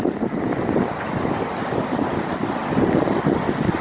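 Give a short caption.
Wind buffeting a microphone.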